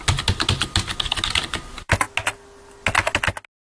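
Computer keyboard typing: a fast run of key clicks for about two seconds, then two shorter bursts of keystrokes with brief pauses between, stopping about three and a half seconds in.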